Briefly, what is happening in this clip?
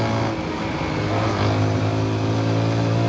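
Honda Super Cub C125's single-cylinder engine and exhaust while riding.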